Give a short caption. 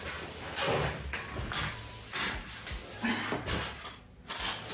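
A flat mop being pushed and pulled across a wooden floor, making irregular swishes and knocks.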